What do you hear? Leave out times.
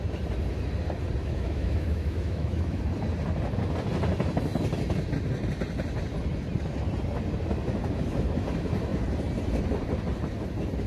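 Tank cars of a Canadian National freight train rolling past, with a steady rumble of steel wheels on rail and clicking over the rail joints.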